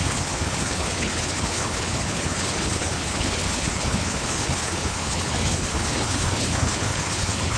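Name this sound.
fountain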